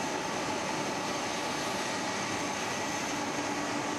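Boeing 767 jet engines running at taxi power: a steady, loud rush with a thin high whine, and a low hum that joins about two and a half seconds in.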